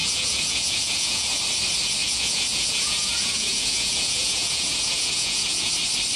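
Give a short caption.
Chorus of summer cicadas buzzing in the trees, a loud, high, rapidly pulsing drone that holds steady throughout.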